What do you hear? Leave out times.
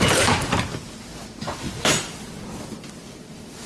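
A door being handled as it is opened.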